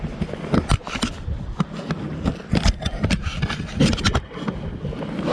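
Wind rumbling on the microphone, with scattered sharp clicks and scrapes.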